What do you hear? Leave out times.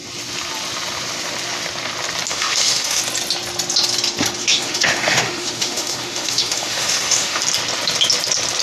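Cornmeal-coated catfish fillets frying in hot oil: a steady sizzle full of sharp crackles and pops, starting as the fish goes into the oil.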